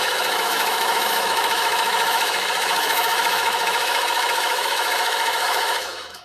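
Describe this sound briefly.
Small bench metal lathe starting up with a click, its motor and spindle whine rising in pitch as it comes up to speed.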